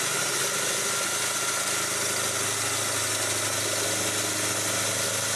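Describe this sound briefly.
Power drill running steadily with a 7/32-inch bit, drilling out the plug over a Mikuni carburetor's idle mixture screw.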